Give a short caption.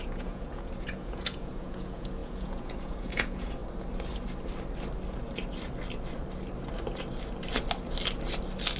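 Close chewing of a lettuce wrap of cold jokbal.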